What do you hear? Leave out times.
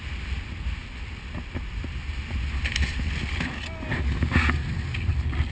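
Wind rumbling on an action camera's microphone over the hiss of skis sliding on snow. A few sharp knocks and scrapes come as the skis meet a box rail.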